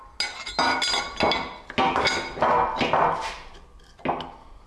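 Steel mounting plate clinking and scraping against the cast-iron hydro-boost unit as it is fitted over the unit's threaded neck: a series of metal-on-metal clinks with short ringing.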